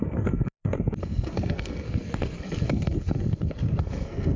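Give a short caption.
Mountain bike clattering and rattling as it rides over a rough, rocky trail, with tyre noise and wind buffeting the microphone.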